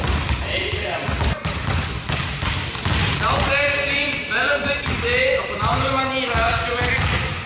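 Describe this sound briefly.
Volleyballs bouncing again and again on a sports-hall floor as children throw them up and catch them, with children's voices chattering throughout, all echoing in the big hall.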